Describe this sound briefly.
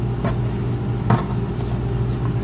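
Hands pressing pie dough into a metal muffin tin: faint rustling and handling.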